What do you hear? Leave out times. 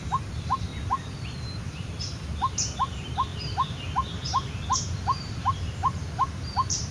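White-breasted waterhen (ruak-ruak) calling.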